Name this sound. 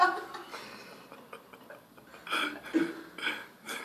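laughter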